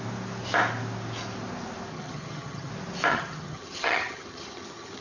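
Chef's knife cutting peeled raw potatoes into chunks on a wooden cutting board: three sharp knocks of the blade striking the board, one about a second in and two close together near the end, over a faint steady hum.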